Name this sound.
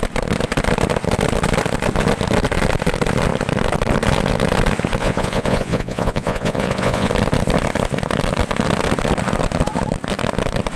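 firecrackers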